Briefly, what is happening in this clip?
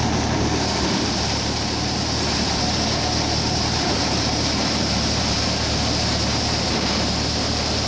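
Tractor-powered paddy thresher running steadily at working speed, its engine and threshing drum giving a constant low drone under a dense mechanical clatter.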